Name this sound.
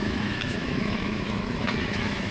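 footsteps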